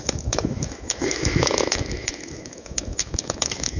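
Wood campfire crackling, with frequent sharp pops and snaps.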